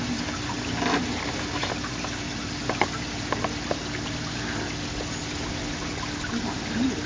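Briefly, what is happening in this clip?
Ruby-throated hummingbirds hovering around hand-held sugar-water feeders, giving short chirps and ticks over a faint steady hiss.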